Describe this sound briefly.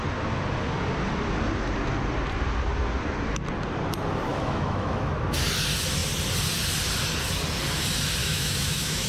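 Compressed air hissing from a paint spray gun.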